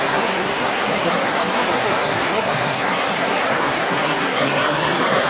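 A fast river rushing over rocks, a steady even rush of water with no breaks.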